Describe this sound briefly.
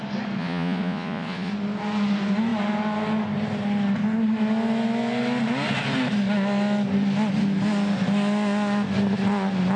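Race-prepared hatchback engines revving hard, their pitch climbing and dropping over and over with throttle and gear changes.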